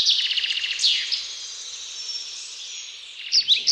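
Songbird singing: a fast trill of rapidly repeated high notes, then a quieter, steady high warble, with a few sharp chirps near the end.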